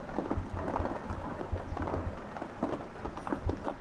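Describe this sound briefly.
A small Pomeranian's paws pattering in quick, irregular light taps on a tent's floor mat as she trots about.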